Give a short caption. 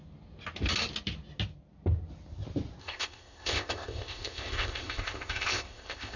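Cupboard doors and latches being opened and closed: a run of clicks and knocks.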